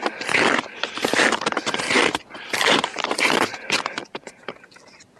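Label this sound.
footsteps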